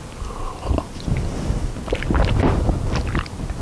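A few faint, scattered clicks over a quiet background, the clearest about a second in and twice between two and three seconds in.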